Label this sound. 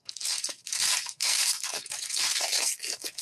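plastic wrapper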